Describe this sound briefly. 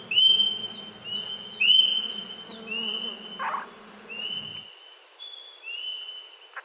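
Australian king parrot calling.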